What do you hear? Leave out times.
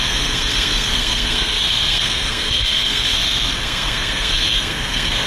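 Motorboat under way: a steady rush of wind and water over a low engine rumble.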